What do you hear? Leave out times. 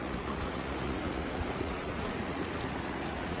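A mountain creek rushing steadily over rocks and small rapids.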